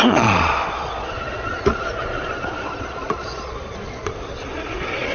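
A sudden loud clatter with a falling, groan-like voice at the very start as an RC crawler knocks wooden planks loose on a track bridge, then a few single light knocks.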